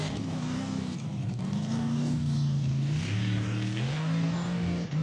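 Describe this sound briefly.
Open tube-chassis mud buggy's engine revving hard.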